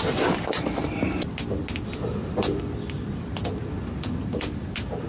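Sharp, irregular clicks and taps of a hard PLA 3D-printed part being set down and shifted into place on a concrete floor, about a dozen in all, the loudest near the start.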